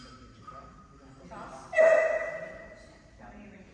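One sudden, loud vocal call about two seconds in, pitched and held briefly, trailing off over about a second.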